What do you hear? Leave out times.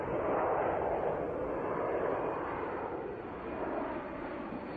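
A steady rushing noise, laid in during editing over a transition between clips.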